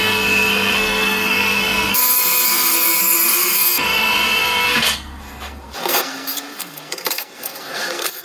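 Electric hydraulic pump motor of a portable scissor car lift running steadily for about five seconds as it raises the car, then stopping. After that come scattered light clicks and knocks from hand work under the car.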